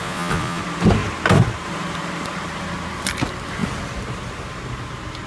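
Remote-started car engine idling with a steady low hum, broken by two thumps about a second in and a lighter knock a couple of seconds later, as the driver gets into the car.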